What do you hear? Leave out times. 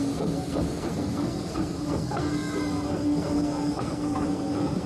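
Terrier tank locomotive No. 72 'Fenchurch' pulling away under steam: a quick, even rhythm of exhaust chuffs over a steady steam hiss. As the locomotive passes, the chuffs give way to sparser clicks of the carriage wheels over the rail joints.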